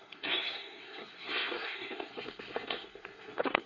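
Scattered rustling and handling noises, with a few sharp knocks about three and a half seconds in, heard as a film soundtrack through a television speaker.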